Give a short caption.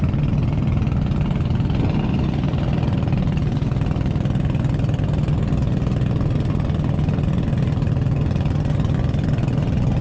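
Motorized outrigger boat's engine running at a steady drone, with the rush of choppy water around the hull.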